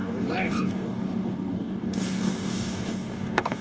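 Steady low hum of a boat motor running, with a splash of water lasting about a second, about two seconds in, as a hooked hybrid striped bass is netted at the side of the boat. A single sharp knock near the end.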